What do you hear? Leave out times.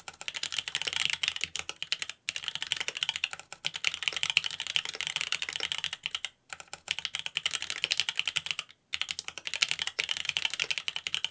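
Continuous typing on a Mont Cervin custom mechanical keyboard with Cherry Wyse Black switches in a carbon fibre plate and Key Kobo keycaps: a dense run of key clacks, broken by a few brief pauses.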